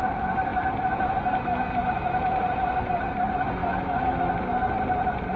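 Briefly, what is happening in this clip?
Honda Shadow motorcycle's V-twin engine running steadily while the bike rides along at an even speed, with wind and road noise over it.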